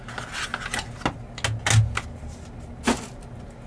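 Light clicks and taps of card packaging being handled on a tabletop, with a sharper knock about two seconds in and another about three seconds in.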